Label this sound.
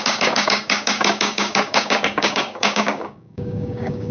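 mallet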